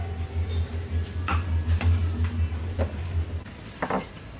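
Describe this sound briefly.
Cleaver chopping baby corn on a wooden chopping board.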